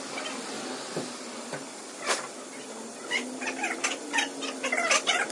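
Small metal throttle-body parts clicking and knocking as they are handled and worked on by hand, with a few short squeaks. The clicks come thick and fast in the second half.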